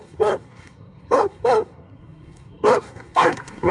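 A large shepherd-type dog barking from the truck's open window: seven loud, short barks, mostly in pairs. It is a guard bark, given on the command to guard the truck at a hand reaching for the door.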